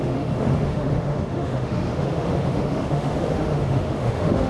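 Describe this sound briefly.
Outboard engines of center-console boats running through rough inlet waves, with water splashing and wind buffeting the microphone. The first boat, a Century with a single Yamaha 200 outboard, holds a steady engine note that shifts slightly in pitch.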